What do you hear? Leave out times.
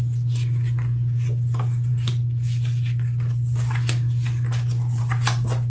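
Paper cards and envelopes being handled and shuffled, with irregular short rustles and light taps. A steady low hum runs underneath and is the loudest part.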